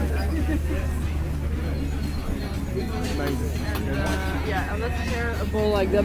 Food Market, Victoria Park, London, UK - Market
The crowd at an ethnic food market on a sunny Sunday.
MixPre 6 II with 2 x Sennheiser MKH 8020s in a rucksack.
England, United Kingdom, 5 March, 13:09